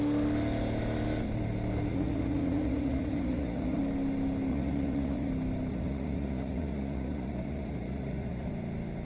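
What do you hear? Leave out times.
Stock race car's V8 engine heard from inside the cockpit at speed.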